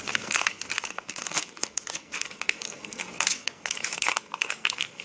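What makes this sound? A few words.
plastic bag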